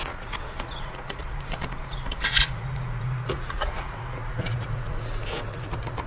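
Rubber PCV hoses being worked by hand onto their fittings in the engine bay: scattered small clicks and rubbing, with one louder click about two seconds in.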